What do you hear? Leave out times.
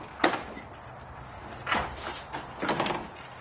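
Sharp plastic clicks and knocks from a Ford F-150's stock grille and its fastening clips as they are pulled and worked loose.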